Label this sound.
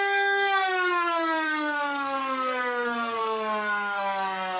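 siren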